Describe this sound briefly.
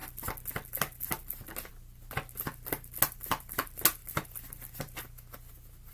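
A tarot deck being shuffled by hand.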